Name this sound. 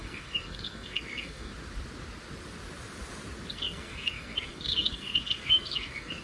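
bird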